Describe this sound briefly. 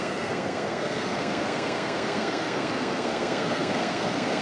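Ocean surf breaking and washing up a sandy beach.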